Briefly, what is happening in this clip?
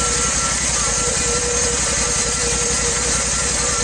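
Petrol engine of a portable band sawmill running steadily while its band blade saws Eastern White Cedar.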